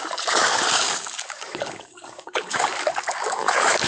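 Fishing net being hauled by hand out of lake water beside a small boat, water splashing and dripping off the mesh, with a louder splash near the end.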